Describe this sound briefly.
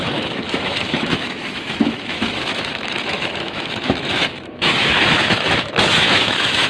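Rustling and crackling handling noise on the phone's microphone as it is moved about.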